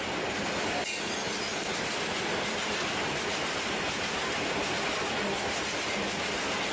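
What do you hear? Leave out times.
Coal-loaded open freight wagons rolling past close by.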